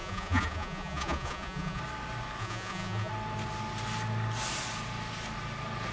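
A steady low machine hum, with a short hiss about four and a half seconds in and a sharp knock near the end.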